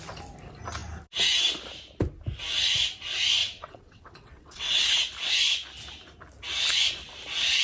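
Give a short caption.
Close-miked eating sounds of a person eating rice and curry with their hand. A low chewing rumble comes first.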